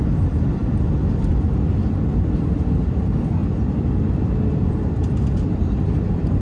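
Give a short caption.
Airbus A319 cabin noise on short final approach, heard from a window seat beside the wing: a steady low rumble of the engines and rushing air.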